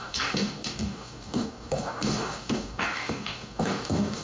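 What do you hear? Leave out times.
German Shepherd puppy and cat play-fighting on a vinyl kitchen floor: irregular thumps, scuffles and claw taps, with a few short puppy vocal sounds.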